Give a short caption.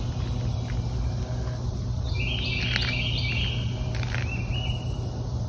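Insects buzzing in the trees.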